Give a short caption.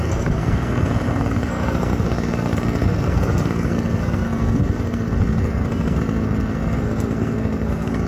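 Gas chainsaw running, its engine pitch wavering up and down as it is throttled.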